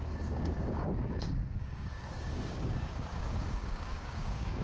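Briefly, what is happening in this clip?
Heavy truck engine idling steadily.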